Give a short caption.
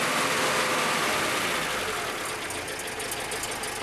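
Citroën GSA's air-cooled flat-four engine running, with the revs rising and falling a few times as the throttle is worked by hand at the carburettor. Wind buffets the microphone throughout.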